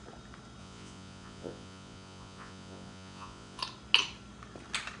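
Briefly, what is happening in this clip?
Close-up mouth sounds of sipping through a straw and chewing.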